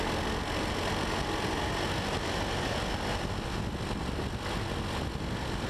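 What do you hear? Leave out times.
Four-stroke racing kart engine heard from on board at race pace, its pitch rising and falling again and again as the revs climb on the straights and drop for the corners.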